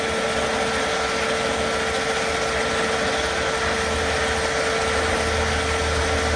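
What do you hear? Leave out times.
Dazzini TCI260VH quarry chain saw running steadily, its chain cutting vertically into wet stone, with a constant hum and a higher steady tone.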